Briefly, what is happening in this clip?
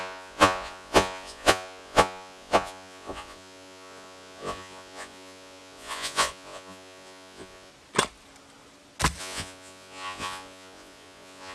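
Axe chopping into a log on a chopping block: a single blow.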